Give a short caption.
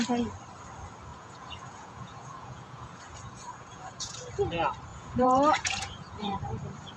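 Short bursts of people's voices, with a faint steady rush of river water underneath and a few brief rustles between.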